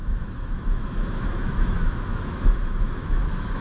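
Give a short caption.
Wind buffeting the microphone over ocean waves breaking on rocks.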